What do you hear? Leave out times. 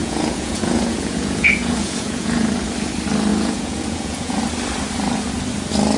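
Kitten purring softly, a low rumble that swells and fades with each breath.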